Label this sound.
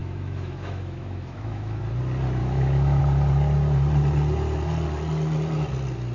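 car engine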